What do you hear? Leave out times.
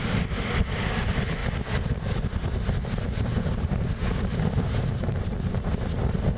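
Express passenger train running at speed, heard from inside the carriage at the window: a steady rumble of wheels on the track with wind rushing past the microphone.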